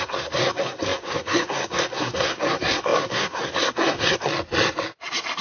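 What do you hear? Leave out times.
Fast, repeated scraping strokes on wood.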